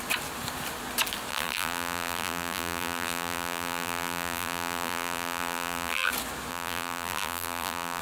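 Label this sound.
knife on wood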